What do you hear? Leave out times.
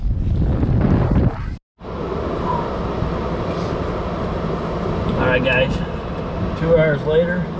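Wind buffeting the microphone in gusts over surf breaking on a beach.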